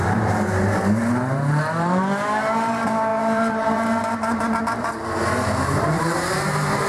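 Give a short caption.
Several small racing cars' engines revving hard and easing off as the cars race in a pack. Their pitch rises and falls over and over.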